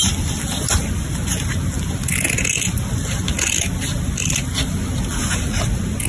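Scissors cutting through fabric in several short, quiet snips, spaced irregularly, trimming the edge of stitched cloth.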